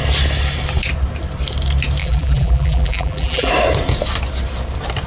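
Small plastic clicks and light handling noises as an action figure's jointed arm and a plastic effect piece on a clear stand are adjusted by hand, with the sharpest click about half a second in.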